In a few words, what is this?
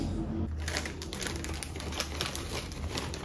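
plastic bag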